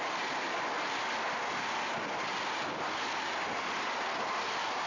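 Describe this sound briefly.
Locomotive-hauled double-deck passenger train passing through a station at speed.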